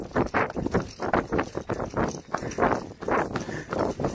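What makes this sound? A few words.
footsteps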